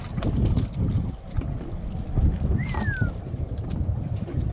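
Wind buffeting the microphone over the noise of a boat on open water, with scattered clicks. A brief falling whistle-like tone sounds about three seconds in.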